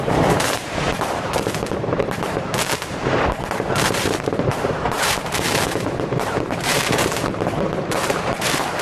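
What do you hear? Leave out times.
Weco Impact firework cake (battery) firing a dense, continuous run of shots and bangs, one after another.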